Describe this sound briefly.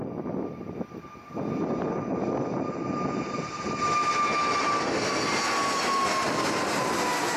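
Two Airbus A320-family jet airliners at takeoff thrust, one after the other. Each is a loud, steady jet engine noise with whines that fall in pitch as the aircraft climbs away.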